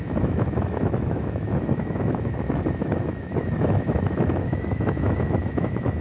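Wind buffeting the microphone of a moving two-wheeler, over the vehicle's engine and tyre noise on the road, with a faint steady high whine.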